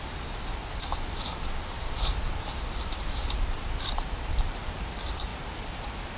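Condor Bushlore bushcraft knife working into a piece of wood: a series of short, sharp, irregular clicks and cracks as the blade cuts and the wood fibres give, about eight in all and bunched in the middle.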